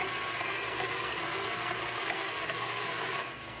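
KitchenAid Artisan stand mixer running steadily, its wire whip beating heavy cream in a stainless steel bowl. The sound cuts off about three and a half seconds in.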